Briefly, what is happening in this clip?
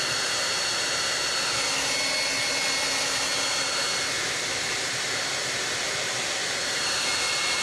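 Hair dryer switched on and blowing steadily: a loud rush of air with a thin high whistle over it, swelling and easing a little as it is moved about.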